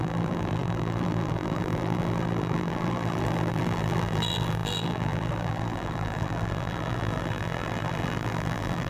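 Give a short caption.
Honda motorcycle's engine running steadily while riding in city traffic, with road and wind noise.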